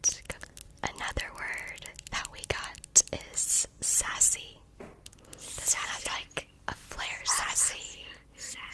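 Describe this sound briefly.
ASMR whispering close to a microphone, broken by many quick small clicks.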